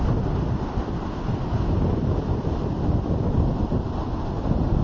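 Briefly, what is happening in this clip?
Ocean surf breaking and washing up the beach in a steady rush that swells and eases, with wind buffeting the microphone.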